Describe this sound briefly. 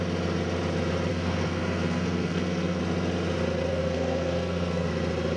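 Allis-Chalmers D-19 tractor's six-cylinder engine running steadily while pulling a plow.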